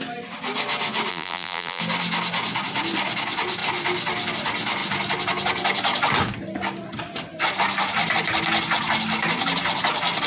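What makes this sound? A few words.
scrubbing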